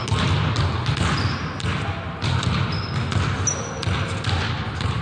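A basketball bouncing on a hardwood gym floor in irregular thuds, with short high sneaker squeaks. A steady low hum runs underneath.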